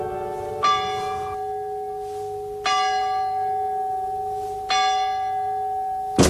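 A bell struck three times, about two seconds apart, each stroke ringing on into the next. A sharp knock near the end.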